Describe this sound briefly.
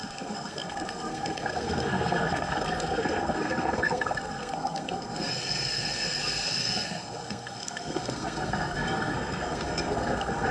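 Scuba breathing through a regulator, heard underwater.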